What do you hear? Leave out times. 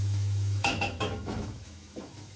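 A wooden spoon stirring and scraping in a metal cooking pot.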